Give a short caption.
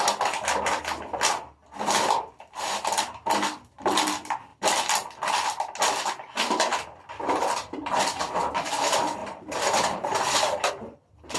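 Plastic drink bottles crackling and clattering as they are handled, stepped on and crushed for recycling.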